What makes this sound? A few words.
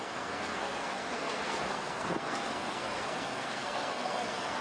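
car engine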